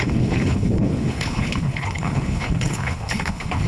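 Wind rumbling on the microphone, with a few scattered light clicks and rustles of small parts being handled.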